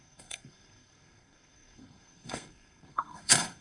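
A few faint clicks and short rustling noises over a quiet line. The loudest is a brief burst of noise a little over three and a half seconds in.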